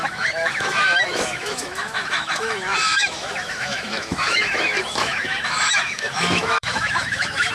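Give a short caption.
Domestic poultry calling, mostly honking geese, with many calls overlapping.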